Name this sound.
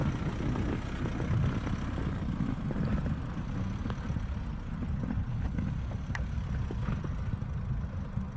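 vehicle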